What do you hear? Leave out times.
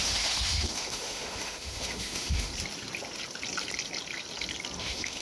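Small snow trout frying in hot oil in a pan over a wood fire.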